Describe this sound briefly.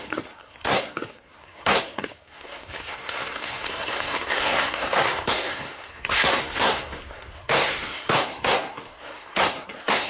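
Gen 3 Glock 34 9mm pistol fired over and over through a practical-shooting stage: quick pairs and runs of shots, with short gaps between groups.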